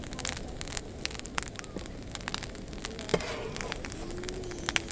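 Miso-glazed rice balls (yaki onigiri) grilling in a frying pan, crackling with irregular sharp pops and spits.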